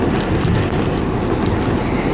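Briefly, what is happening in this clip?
Steady wind noise in a snowstorm.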